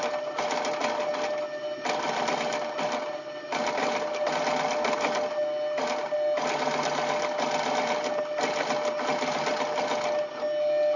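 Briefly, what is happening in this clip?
Long-arm leather patcher sewing machine stitching through boot leather, sewing in the top edge of a new heel lining.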